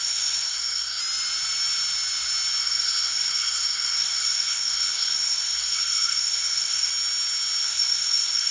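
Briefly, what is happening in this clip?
Dentist's drill running at full speed with a steady high-pitched whine.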